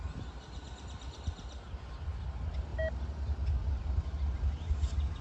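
Low diesel rumble of approaching locomotives, growing louder, with a short high beep about halfway through.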